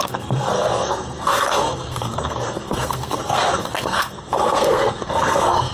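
Wooden spoon stirring a thick homemade liquid soap mixture: repeated scraping strokes through the paste, with a few sharp clicks of the spoon against the container.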